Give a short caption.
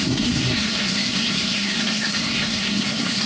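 Starch-coated yellowtail pieces deep-frying in a wok of hot oil: a steady bubbling sizzle.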